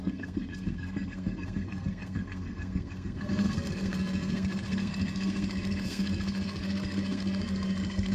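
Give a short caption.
Richpeace GOA-8-BZ long-arm industrial sewing machine stitching through quilted fabric, its needle running in a rapid, steady rhythm over a constant motor hum.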